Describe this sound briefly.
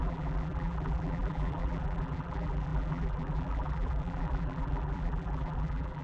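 Steady low hum of an idling coach bus's diesel engine.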